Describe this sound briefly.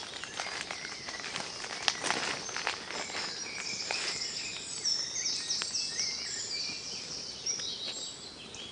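Birds singing, with repeated high trilled phrases over steady outdoor ambience, while plastic food bags are crinkled and rustled in several short bursts.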